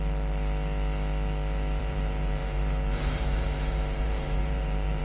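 Steady electrical mains hum with many evenly spaced overtones, picked up by the recording, with a soft breath about three seconds in.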